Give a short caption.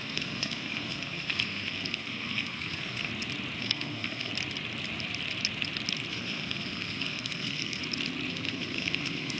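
Freezing rain falling steadily on the eagle nest and camera: an even hiss dotted with many small ticks.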